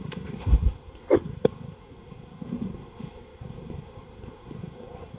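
Domestic cat purring faintly in a slow, even rhythm of breaths, with a dull bump about half a second in and a brief squeak falling in pitch just after.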